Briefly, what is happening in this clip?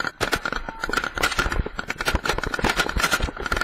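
Pickup-mounted heavy machine gun firing.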